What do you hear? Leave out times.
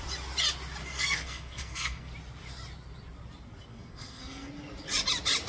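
Parrots calling in the trees.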